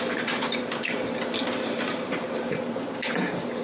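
Close-miked chewing of a bite of breaded chicken finger: soft, irregular mouth clicks and light crunches, with a sharper couple of clicks about three seconds in, over a faint steady hum.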